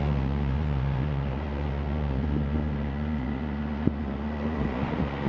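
Lifeboat launch tractor's diesel engine running steadily while hauling the lifeboat trailer on the slipway, with a few knocks in the second half, the sharpest about two-thirds through. Wind buffets the microphone throughout.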